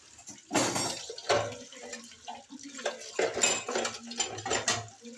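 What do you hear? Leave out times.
Kitchen tap running into a stainless steel sink while dishes are washed by hand: water splashing, with dishes clattering several times.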